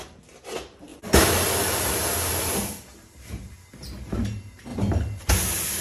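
Compressed air hissing in two sudden, steady bursts, about a second and a half long and then again near the end, with small metal clicks and knocks from hand work on the wheel between them.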